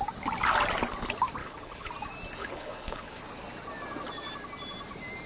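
A splash of water about half a second in, then faint trickling and lapping water.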